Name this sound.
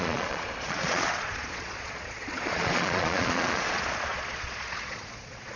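ocean waves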